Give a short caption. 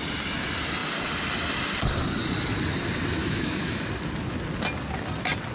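Rain on a tent's fabric under handling of a camping gas stove and kettle.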